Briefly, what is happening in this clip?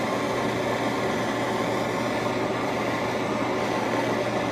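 Handheld gas torch flame hissing steadily as it heats a fluxed bandsaw blade joint for silver soldering.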